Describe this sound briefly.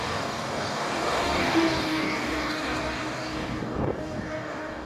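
Traffic on a road running beside the railway line, with vehicles passing one after another.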